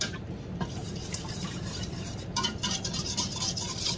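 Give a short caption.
Dry sugar and arrowroot powder being stirred with a utensil to break up clumps of starch. The utensil scrapes in short, irregular spells.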